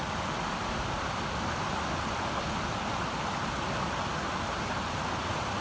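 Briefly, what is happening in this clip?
Mountain stream running over rocks, a steady rushing of water with no change in level.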